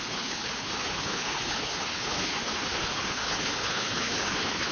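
Waterfall cascading down rock steps: a loud, steady rush of falling water, enough to drown out talk.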